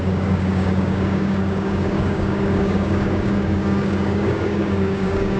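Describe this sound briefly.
Self-propelled forage harvester and the tractor beside it running under load while chopping corn: a steady machine drone whose held tones waver in pitch.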